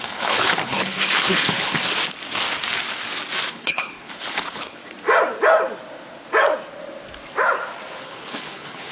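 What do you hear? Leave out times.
A dog barking in short bursts.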